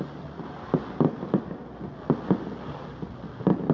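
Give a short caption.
Fireworks display: a rapid, uneven stream of sharp bangs from bursting shells.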